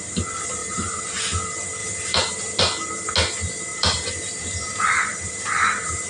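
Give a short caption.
Rolling pin rolling out thin parotta dough on a stone counter: soft rubbing of the pin over the dough.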